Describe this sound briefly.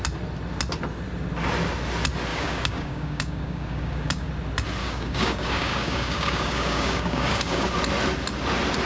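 A steady engine-like rumble.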